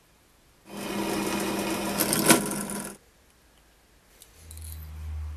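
A small electric tool motor runs for about two seconds, with a sharp click near the end; a low hum then swells and fades near the end.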